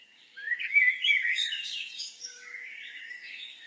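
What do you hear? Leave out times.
A songbird singing long, varied warbling phrases one after another, with short pauses between them.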